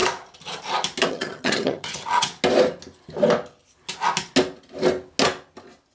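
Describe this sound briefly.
A 29 mm Tech Deck fingerboard clacking and tapping on a stone countertop and a plastic ramp: irregular pops and landings of the little deck and wheels, with short stretches of the wheels rolling between them.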